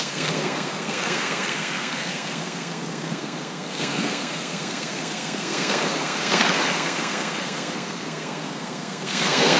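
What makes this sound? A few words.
sea waves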